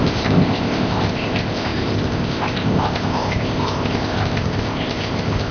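Steady hiss with a low hum, the constant background noise of a working restaurant kitchen.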